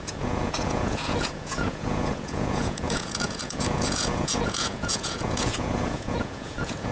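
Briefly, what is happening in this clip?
Scissors snipping and scraping at a thin wooden crate board: irregular sharp snips and scrapes in small clusters.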